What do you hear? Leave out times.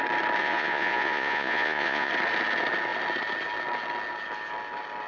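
Emergency Alert System test heard over AM radio static: a brief higher-pitched data-burst tone pair ends.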